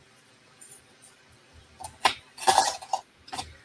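Small craft supplies being handled on a work table: a faint click about a second in, then a louder cluster of short, sharp clicks and rattles between two and three seconds.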